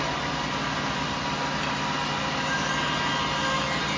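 CNC tenoning machine running steadily amid other woodworking machinery: a continuous mechanical hum with a steady high tone over it.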